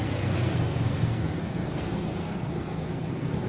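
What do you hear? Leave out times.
Steady low background rumble with a constant hum, like traffic or a running machine, holding at an even level throughout.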